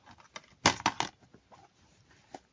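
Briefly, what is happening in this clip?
Plastic Blu-ray cases being handled: faint scattered clicks and rustles.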